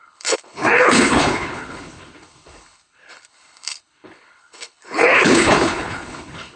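Sledgehammer striking a car tyre mounted on a freestanding boxing stand: two heavy thuds about four seconds apart, each trailing off over a second or so.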